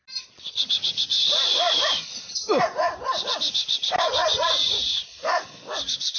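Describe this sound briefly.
Pakistani bully kutta dog giving short barks and whining calls in repeated bursts, one sliding steeply down in pitch, over a steady high fluttering hiss.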